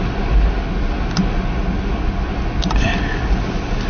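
Computer mouse button clicking three times, about a second and a half apart, over a faint low hum.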